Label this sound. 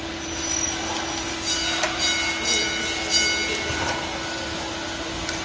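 electrical tape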